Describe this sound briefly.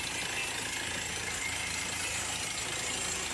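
Borewell drilling rig running.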